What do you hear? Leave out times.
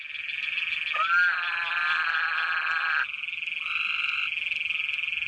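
Woodhouse's toads calling.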